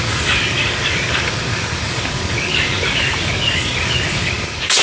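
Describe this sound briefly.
Birds calling faintly.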